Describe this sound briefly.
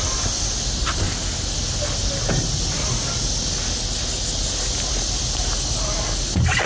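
Steady high-pitched chirring of insects such as crickets outdoors.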